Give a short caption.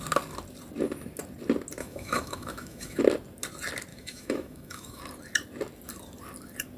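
Close-miked biting and chewing of baked clay pottery coated in wet clay paste: an irregular run of small crisp crunches and clicks.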